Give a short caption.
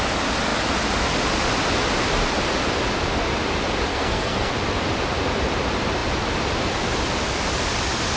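Bâlea waterfall rushing: a loud, steady wash of falling water.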